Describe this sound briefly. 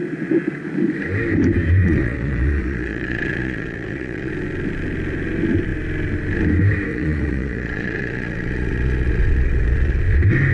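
Snowmobile engines running, the revs rising and falling unevenly as the sleds work through deep snow.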